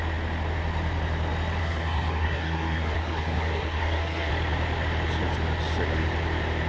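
Compressed air hissing steadily through a differential compression tester into a cylinder of a Piper Tomahawk's Lycoming engine, over a constant low hum. This is the engine's 100-hour compression check, with the piston held at top dead centre.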